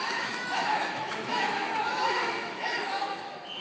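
Basketball game in a gym: many overlapping voices shouting and calling, with a basketball bouncing on the court. A steady high tone starts near the end.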